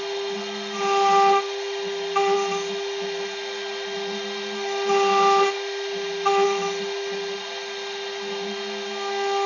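CNC router spindle running with a steady whine while its end mill cuts into plywood. The sound grows louder in cutting passes about every four seconds, each a longer pass followed by a shorter one.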